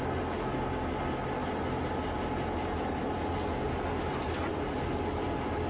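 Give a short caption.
CC202-class diesel-electric locomotives running with a steady, even low engine drone that holds unchanged throughout.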